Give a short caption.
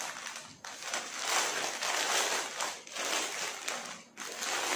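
Plastic courier packaging crinkling and rustling in irregular bursts as it is handled and opened to get the saree out.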